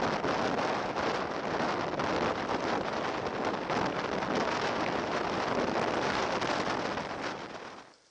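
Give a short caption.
Wind buffeting and jolting rattle on the microphone of a camera mounted on a mountain bike riding a bumpy grass track.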